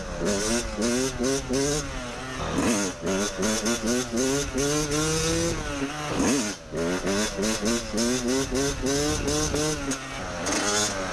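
Yamaha dirt bike engine running on the move, its pitch rising and falling with the throttle in quick blips, with a few sharp rev-ups through the stretch.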